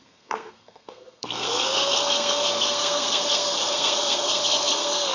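Small plug-in electric blower switched on about a second in. Its motor whine rises quickly to a steady pitch over a loud rush of air as it blows dust out of a pleated vacuum filter. Near the end it is switched off and winds down with falling pitch; a single knock comes shortly before it starts.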